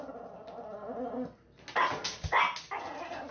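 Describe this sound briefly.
Small dog barking.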